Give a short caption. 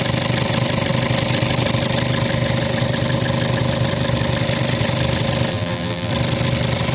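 Fiat car engine idling steadily, heard up close in the engine bay, with a steady high tone running over the engine note.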